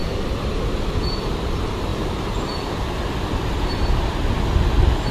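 Wind buffeting the phone's microphone: a steady low rumble with irregular gusts, strongest about four and a half seconds in. A faint short high chirp repeats about every second and a quarter.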